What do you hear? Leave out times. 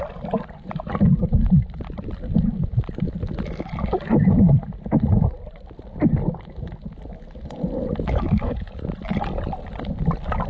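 Muffled, irregular swishing and gurgling of water heard through a camera held underwater, surging in uneven waves as the swimmer moves.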